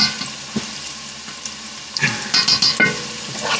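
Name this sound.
stirring pot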